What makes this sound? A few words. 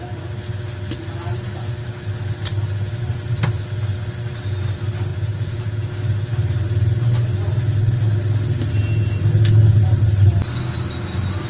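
engine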